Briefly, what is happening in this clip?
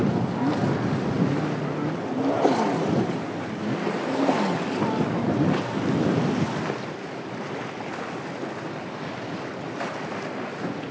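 Outboard-powered center console boats running fast: engine drone mixed with the rush of spray and hull slap on choppy water, with wind buffeting the microphone.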